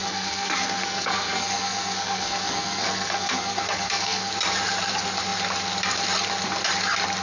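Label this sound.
pots and pans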